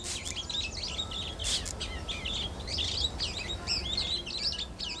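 Small songbirds chirping and twittering in quick, overlapping calls. A hand spray bottle gives a short spritz about a third of the way in.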